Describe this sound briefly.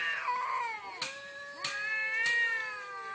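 Two domestic cats in a fighting standoff, caterwauling at each other: long, drawn-out yowls that rise and fall in pitch and overlap.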